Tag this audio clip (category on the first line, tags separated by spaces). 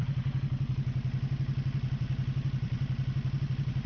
Sound effects > Other mechanisms, engines, machines
Ducati Supersport Motorcycle